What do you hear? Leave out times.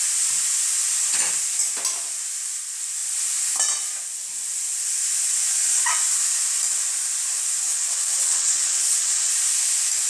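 Sliced bottle gourd sizzling in oil in an aluminium kadai, with a metal spatula scraping and clattering against the pan now and then as it is stirred.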